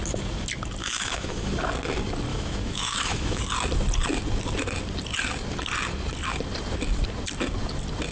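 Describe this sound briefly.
Close-up eating sounds: crisp fried potato sticks with raw onion and parsley bitten and chewed.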